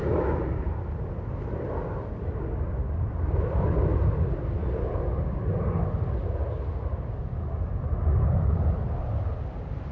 料羅海濱公園, Jinhu Township - At Waterfront Park
At Waterfront Park, At the beach, Sound of the waves
Zoom H2n MS+XY